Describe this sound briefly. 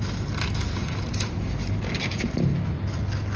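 Scissors snipping through a rhinestone transfer sheet, a run of short scattered snips and crinkles of the plastic sheet over a low steady hum.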